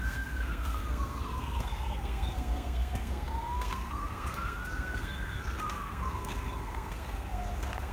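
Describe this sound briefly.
An emergency vehicle siren wailing.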